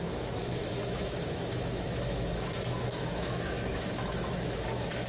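Chopped vegetables sizzling in hot oil in a kadhai as shredded cabbage is dropped in, with a steady low hum underneath and a few light clicks from about three seconds in.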